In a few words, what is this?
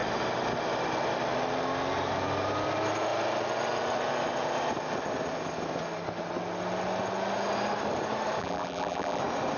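motorcycle engine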